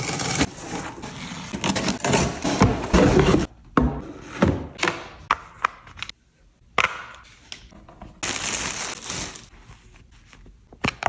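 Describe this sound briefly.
Unboxing handling noise: a cardboard shipping box and the hard plastic parts of a spin-mop bucket being opened and handled, with sharp clicks and knocks between stretches of scraping and rustling.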